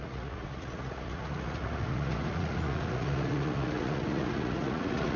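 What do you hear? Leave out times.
A propane bobtail tanker truck's engine running as it drives along a gravel road, heard from inside the cab, with steady tyre and road noise.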